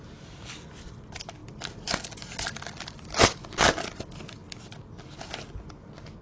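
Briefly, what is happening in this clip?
Foil wrapper of a Panini Prestige football card pack being torn open and crinkled by hand.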